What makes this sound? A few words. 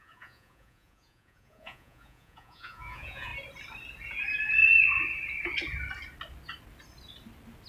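chicken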